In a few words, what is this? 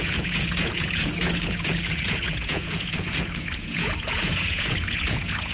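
fountain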